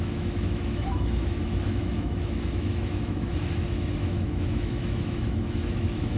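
McLaud MP2400 wide-format DTF printer printing: a steady mechanical whir and hum from the print-head carriage running back and forth, dipping briefly about once a second as each pass ends.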